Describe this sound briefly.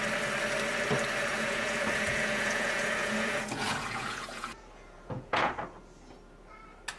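Tap water running into a stainless steel sink over raw chicken pieces in a metal colander as they are rinsed, with a few sharp knocks from handling.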